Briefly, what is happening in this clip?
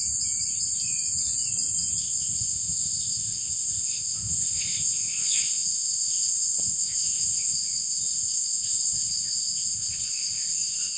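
Steady, high-pitched insect chorus droning without a break, with faint scattered bird chirps.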